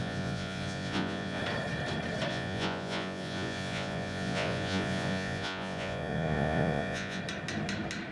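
Long metal spoon knocking and scraping against the sides of a stainless steel brew kettle as wort is stirred, over the steady rush of a propane burner. Near the end the knocks come fast, several a second.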